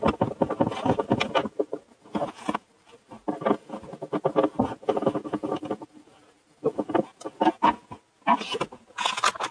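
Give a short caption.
Hands handling a grey plastic breaker enclosure, its clear cover closed and pressed shut, making a run of small irregular clicks and scrapes.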